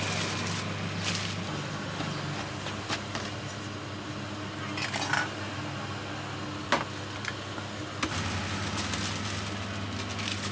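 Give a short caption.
A steady low mechanical hum, with a few short plastic rustles and clicks as cut fruit is bagged and sauce is spooned into a small plastic cup.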